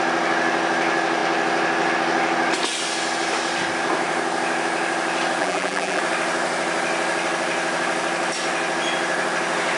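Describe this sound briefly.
Magnetic particle inspection bench for shafts running: a steady machine hum with several steady tones over a hiss.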